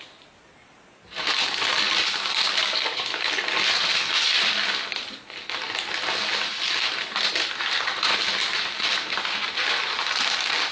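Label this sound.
paper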